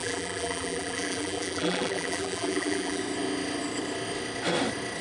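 Wood lathe running steadily while a beading tool cuts beads into the turning bowl, with two brief scraping cuts, about two seconds in and near the end.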